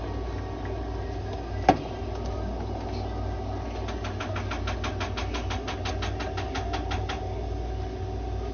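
Nebulizer machine running with a steady low hum as it feeds medicated mist into a cat's treatment cage. One sharp click about one and a half seconds in, and a quick run of faint ticks, about eight a second, for some three seconds from around the middle.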